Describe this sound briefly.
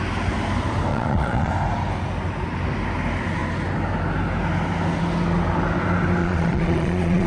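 Outdoor traffic noise: a steady low hum.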